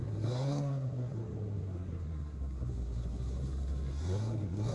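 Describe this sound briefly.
Loud Mustang exhaust.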